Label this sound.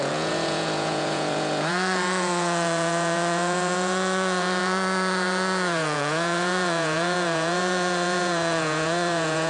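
chainsaw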